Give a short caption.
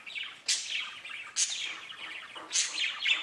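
Pet budgerigars chattering together: a steady, busy stream of quick warbling chirps, with a few sharper, higher calls standing out now and then.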